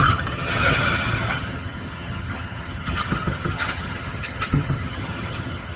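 A few sharp knocks of a paintbrush near the start, as it is rinsed in a glass water jar, then faint brush dabbing and scrubbing in a metal watercolour palette and on paper.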